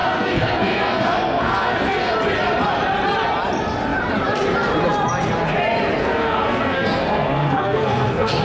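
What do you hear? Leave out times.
Basketball bouncing on a hardwood gym floor as players dribble, with spectators' voices echoing in a large gym.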